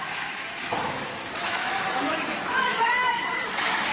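Indistinct voices of spectators and players calling out in a large, echoing ice rink, with a sharp knock about a second in.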